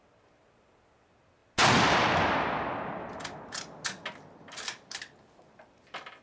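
A single rifle shot from a 1944 Mosin-Nagant M44 carbine (7.62×54R, bolt-action) about one and a half seconds in, with a long echoing decay. It is followed by a run of short metallic clacks as the bolt is worked to eject the spent case and chamber the next round.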